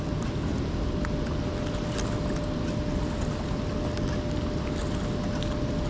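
Steady rush of fast-running water from a waterfall, with a few faint ticks over it.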